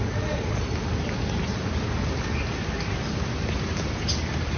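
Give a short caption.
Steady rain falling on leaves and ground, with a few sharper drop ticks.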